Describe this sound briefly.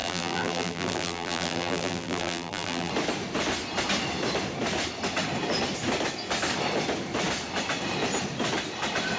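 Freight wagon wheels clattering hard over the rail joints at a level crossing as a train of tank wagons rushes past.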